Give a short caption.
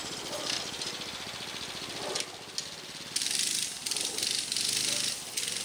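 Small single-cylinder mini bike engine running with a rapid chugging beat.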